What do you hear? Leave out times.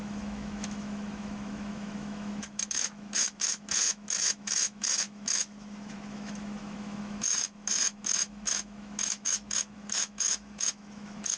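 MIG welder stitch-welding steel strut channel.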